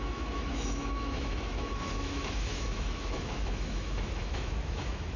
Traveling by train
Zoom H4n XY+Rode NT4
29 November, ~14:00